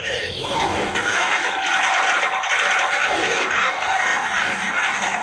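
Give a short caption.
52-inch, 32-tooth circular sawmill blade spinning free with a steady whirr and hiss.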